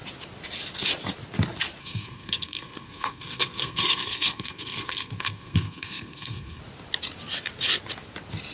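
Stiff folded paper triangles of a 3D modular origami model rustling and clicking as fingers work and press them into place: a run of faint, short crinkles and scratches, with one sharper click a little over three seconds in.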